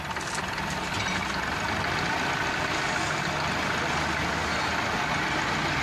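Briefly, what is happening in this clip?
Hyster forklift truck's engine running steadily, growing gradually louder as the forks lift and tilt a telephone kiosk.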